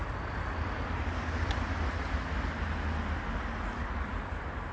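Wind buffeting the microphone: a steady, uneven low rumble under a faint hiss.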